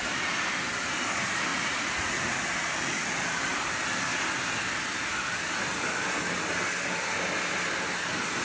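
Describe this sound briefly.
Pressure-washer lance spraying a tractor's engine bay: a steady hiss of the high-pressure water jet striking the engine and hoses.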